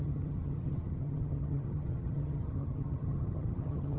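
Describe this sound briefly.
Steady road and engine noise inside a moving car, tyres running on wet pavement.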